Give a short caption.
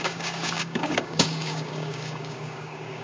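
Shrink-wrapped trading-card boxes being handled: light plastic-and-cardboard clicks and rustles as one box is slid off a stack and laid on the table.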